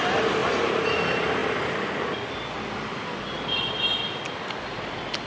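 Road traffic noise from a busy street: a steady hum of passing vehicles that eases a little about halfway through.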